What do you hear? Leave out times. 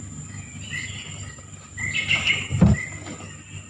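Tropical forest ambience: a steady high insect drone.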